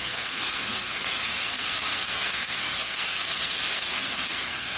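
Thinly sliced marinated beef sizzling steadily in a hot oiled skillet while a spatula stirs and breaks it up.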